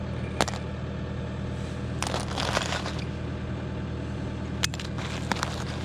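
Ice crunching and cracking: one sharp crack about half a second in, a longer crunch a couple of seconds later, and a few more cracks near the end. Under it, a petrol generator runs with a steady hum.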